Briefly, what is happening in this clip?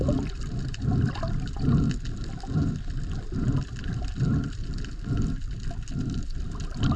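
Muffled water noise picked up by a camera held underwater.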